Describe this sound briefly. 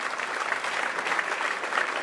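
Audience applauding.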